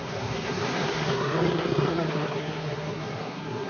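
A car passing along the street, its engine and tyre noise swelling to a peak about two seconds in and then fading, over steady background traffic.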